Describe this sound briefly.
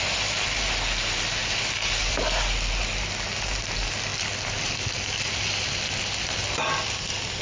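A metal spoon stirring pieces of pickled cauliflower in a glass bowl, with scattered sharp clinks of the spoon against the glass.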